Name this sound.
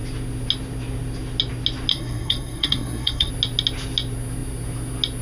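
Geiger counter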